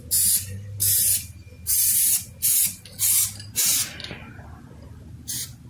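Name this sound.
spray paint can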